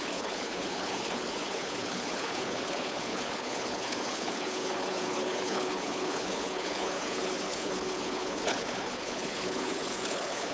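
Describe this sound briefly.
Steady street noise, a dense hiss with a faint mechanical hum.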